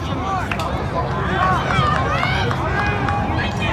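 Several voices shouting and calling out at once, overlapping, with no clear words; loudest around the middle.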